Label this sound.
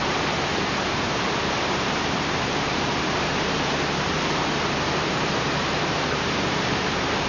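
boat engine and water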